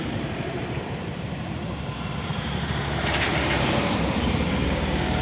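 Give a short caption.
Road traffic.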